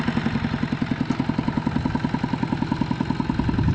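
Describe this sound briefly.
Single-cylinder diesel engines of two-wheel walking tractors running under load as they haul trailers of rice sacks, with a steady, fast chugging beat.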